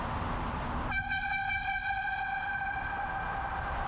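A single high-pitched tone starts suddenly about half a second in and holds for about three seconds, its upper overtones fading while the main pitch carries on, over steady wind rumble on the microphone.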